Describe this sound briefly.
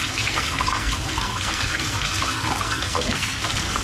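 Water running steadily into a bathtub from the tap or shower, a constant splashing hiss.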